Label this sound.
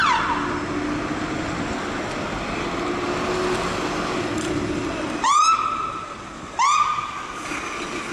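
fire engine siren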